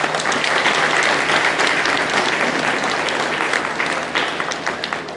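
Audience applauding: a dense patter of many hands clapping that thins and fades out near the end.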